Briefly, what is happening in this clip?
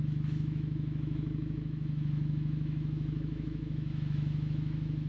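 VW Golf GTI Mk6's turbocharged 2.0-litre four-cylinder, heard from inside the cabin through an SPM 3-inch catless downpipe and a Magnaflow 3-inch cat-back exhaust. It runs at low speed with a steady deep drone that swells and eases a little.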